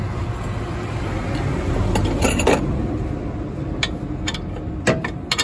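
Light metallic clinks of a hand tool and small fittings being worked, a cluster about halfway through and a few single sharp ticks after, over a steady low hum.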